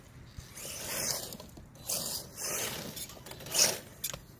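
Redcat Tornado RC car running on pavement: several short hissing scrapes of its tyres scrubbing on the asphalt, the loudest just before the end.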